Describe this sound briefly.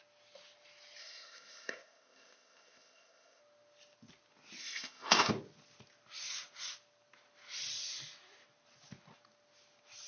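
A large paper poster and a cardboard model-kit box being handled: paper rustling in several short bursts.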